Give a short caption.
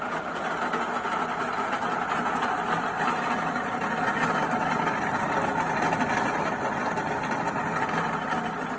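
A 38 mm pillar drilling machine running with no load, its motor and V-belt pulley drive turning the spindle with a steady mechanical hum.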